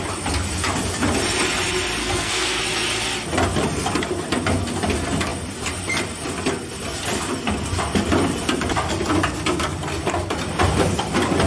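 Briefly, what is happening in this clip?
Automatic motor-holder assembly machine running: a steady clatter of clicks and knocks from its pneumatic actuators and parts handling.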